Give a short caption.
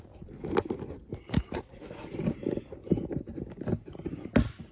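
Handling noise from a camera being repositioned: irregular knocks and sharp clicks, with rubbing and scraping in between.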